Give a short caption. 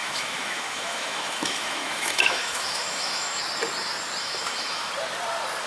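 Kitchen knife slicing an eggplant on a wooden cutting board: scattered sharp knocks of the blade striking the board.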